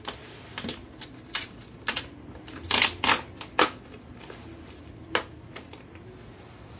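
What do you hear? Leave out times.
Irregular sharp clicks and knocks of hard plastic and metal parts being handled while a flat-screen TV is taken apart.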